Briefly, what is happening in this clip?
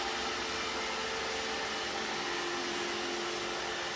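iRobot Roomba e5 robot vacuum running on a hard wooden floor.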